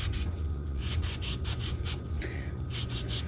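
A sharp paring knife cutting the peel and white pith off a navel orange: many faint short cutting strokes in quick succession over a low steady hum.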